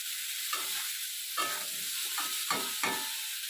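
Potato and eggplant pieces sizzling steadily in hot oil in a kadai while a metal spatula scrapes and turns them in several irregular strokes, the strongest in the second half: the vegetables being fried down (kosha) together.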